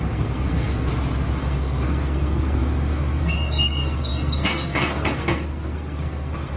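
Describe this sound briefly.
Diesel engines of heavy construction machinery running with a steady low rumble.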